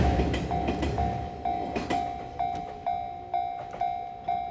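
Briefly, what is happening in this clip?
Electric-locomotive-hauled delivery train of new E6 series Shinkansen cars crossing a steel railway bridge.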